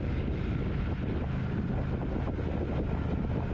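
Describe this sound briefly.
Motorcycle engine running steadily at cruising speed, its low hum drifting slightly in pitch, with wind rushing over the handlebar-mounted camera's microphone.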